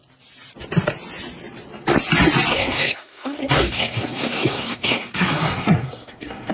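Thin plastic bin liner rustling and crinkling as it is opened out and fitted into a plastic wastebasket, with a few light knocks.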